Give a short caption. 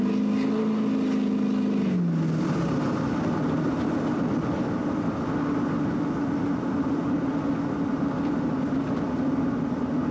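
Duramax diesel pickup heard from inside the cab while driving: a steady engine hum with road noise.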